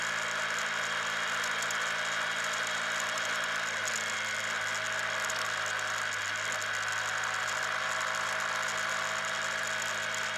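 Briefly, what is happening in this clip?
Honda CBR125R's single-cylinder four-stroke engine running under way.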